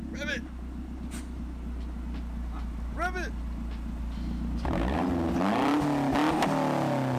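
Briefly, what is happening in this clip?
Mazdaspeed3's turbocharged four-cylinder idling through its exhaust.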